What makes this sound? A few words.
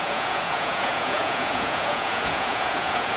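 rain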